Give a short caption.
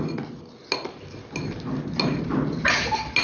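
A metal spoon stirring butter icing and pink food colouring in a bowl, scraping and clinking against the bowl's sides.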